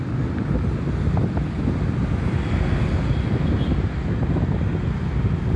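Steady wind buffeting the microphone over the engine and road noise of a vehicle moving along a road.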